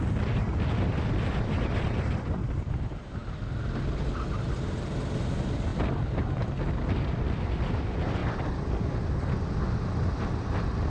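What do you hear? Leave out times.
Sodikart rental kart's engine running hard at racing speed, heard on board with wind buffeting the microphone.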